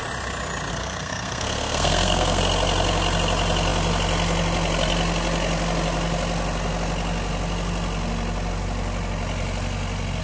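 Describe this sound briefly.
Backhoe loader's diesel engine working.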